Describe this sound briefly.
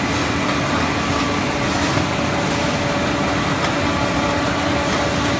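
Mandarin peeling line running: a steady, loud mechanical drone with a constant hum and light clatter here and there, from the steam-softening and roller peeling machinery that strips the softened rinds off the fruit.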